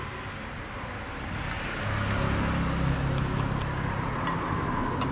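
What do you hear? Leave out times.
Road traffic.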